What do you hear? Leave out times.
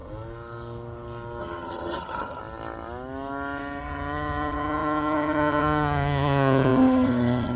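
GP76 engine of a giant-scale RC Laser Z200 aerobatic plane, swinging a 24x9 Falcon propeller.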